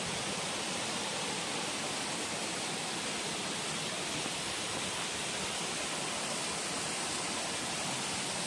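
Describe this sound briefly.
Waterfalls and cascades of a rocky mountain stream rushing in a steady, even hiss of falling water.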